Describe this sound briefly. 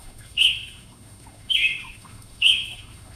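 Brazilian tanager calling.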